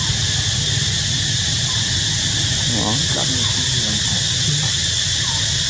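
A steady, high insect chorus, with a short, faint call about three seconds in.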